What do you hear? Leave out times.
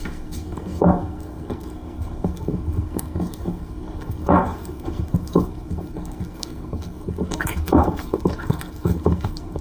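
Hands kneading soft, oiled bread dough in a glass bowl: quiet squishing and pressing.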